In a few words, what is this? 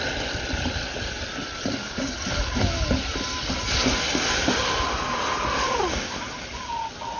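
chicken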